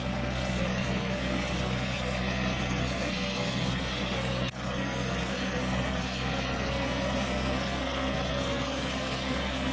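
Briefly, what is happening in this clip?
Tractor engine running steadily while it drives a tractor-mounted hydraulic orchard pruning machine.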